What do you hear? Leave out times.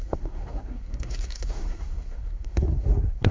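Crackling, rustling handling noise with scattered clicks.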